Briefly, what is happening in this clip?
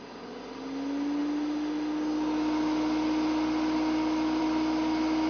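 Powersmart PS10 electric chipper-shredder switched on and spinning up.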